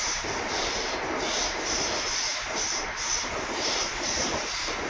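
British Rail Class 317 electric multiple unit running at speed, heard on board: a steady rolling rumble with a high hiss that swells and fades about twice a second.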